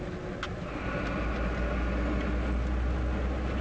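IVECO truck's diesel engine and road noise heard inside the cab while driving: a steady drone whose low rumble grows stronger about half a second in, with one short click just before.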